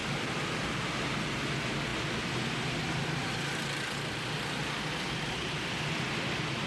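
Go-kart engines running as karts lap an indoor track, a steady drone with no clear rise or fall.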